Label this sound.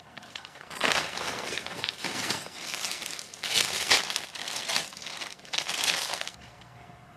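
plastic sheet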